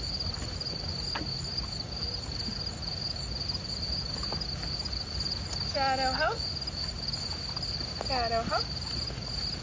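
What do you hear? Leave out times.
Crickets singing in a steady, high-pitched chorus, with a few faint, short voice sounds over it.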